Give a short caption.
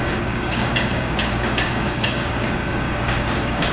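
Kitchen utensils and dishes being handled: scattered clinks and clatters.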